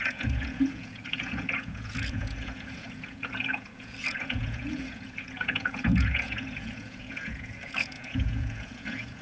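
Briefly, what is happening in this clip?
Single-blade paddle strokes in a canoe.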